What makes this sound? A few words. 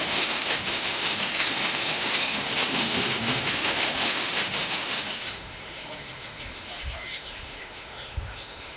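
birds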